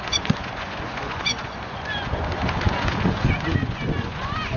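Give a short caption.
Distant high-pitched shouts and calls from players and spectators across a soccer field.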